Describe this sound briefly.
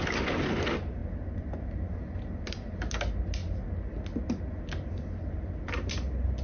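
Mahjong tiles clicking as players draw and discard on an automatic mahjong table.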